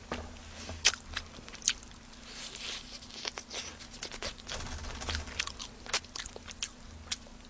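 Close-miked chewing and biting of spicy sauce-coated fried chicken, with several sharp crunches scattered through.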